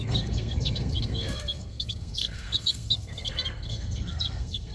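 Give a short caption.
Baby chicks peeping.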